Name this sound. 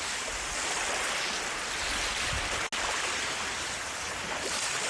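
ocean waves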